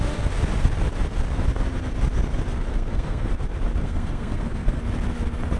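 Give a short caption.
Motorcycle engine running at motorway cruising speed under a heavy rush of wind noise.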